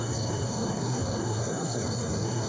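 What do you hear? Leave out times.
Night insects chirping steadily: a continuous high trill with an evenly pulsed chirp over it, on a low background hiss.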